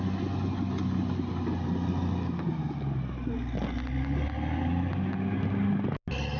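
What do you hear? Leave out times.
Caterpillar D6R XL bulldozer's diesel engine working hard.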